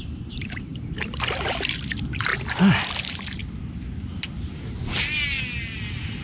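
Water sloshing and splashing beside a kayak, with a single loud knock about two and a half seconds in, a sharp click, then a brief whirring sweep, over a steady low rumble.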